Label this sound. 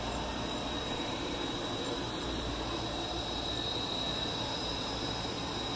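model train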